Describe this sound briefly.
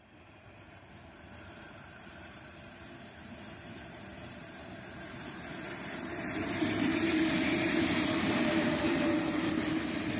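Freight train hauled by 2ES5K 'Ermak' electric locomotives approaching and passing close by.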